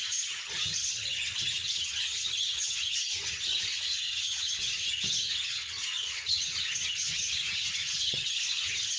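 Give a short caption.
A flock of budgerigars chattering and chirping together in a continuous high din, with scattered low knocks from handling close to the microphone.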